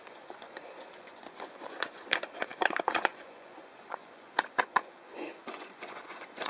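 Crinkling and crackling of an opened instant-soup packet being handled and emptied, in bunches of sharp crackles with short pauses between.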